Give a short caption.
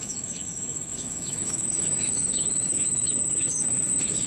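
Steady high-pitched insect drone that runs unbroken.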